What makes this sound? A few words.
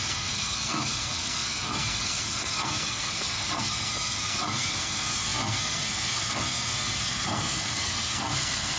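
steam locomotive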